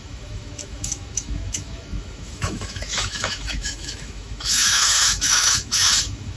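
Small scissors snipping wig lace, faint and scattered, then a Got2b hairspray aerosol can sprayed in three short hissing bursts about four and a half seconds in, setting down the lace at the sideburn.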